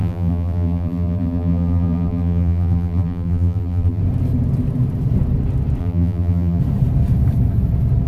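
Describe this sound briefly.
Car driving on the road, heard from inside the cabin.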